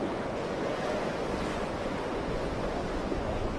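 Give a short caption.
Ocean surf breaking on an inlet bar, with wind blowing across the microphone: a steady rushing noise that swells and eases.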